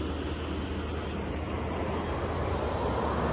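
Steady vehicle noise: a low drone under a rushing hiss, growing a little louder near the end.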